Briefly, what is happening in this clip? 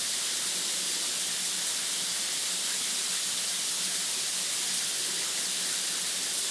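Shower spray hissing steadily from a running showerhead.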